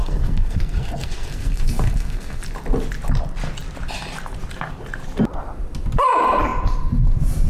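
Italian greyhound eating from a stainless steel food bowl: chewing and licking, with clicks and knocks against the bowl. About five and a half seconds in, one loud dog cry that starts high and falls in pitch.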